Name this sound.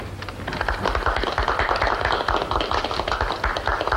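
applause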